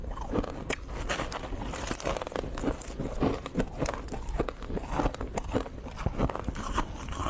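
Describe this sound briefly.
Freezer frost crunching close to the microphone as it is chewed and crushed, a dense, unbroken crackle of breaking ice crystals.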